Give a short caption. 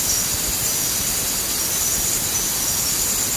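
Steady high-pitched insect chirring, like crickets, over a continuous background hiss, with a few faint clicks.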